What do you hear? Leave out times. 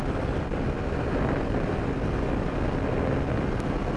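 Small commuter motorcycle riding at speed, its engine running steadily under heavy wind rush on the microphone.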